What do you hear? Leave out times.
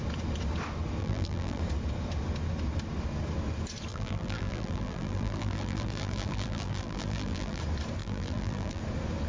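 Steady low kitchen rumble, with a few short clinks and splashes as metal mesh strainers of rice are dipped into and lifted from a stainless pot of pork broth.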